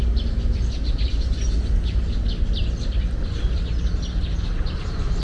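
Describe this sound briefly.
Walking footsteps on a park path, with small birds chirping now and then over a steady low rumble.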